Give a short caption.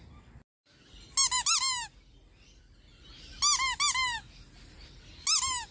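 Rubber squeaky dog-toy ball squeezed by hand in short bursts of two to four squeaks, each squeak falling in pitch.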